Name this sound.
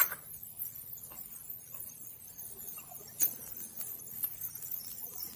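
ingot mould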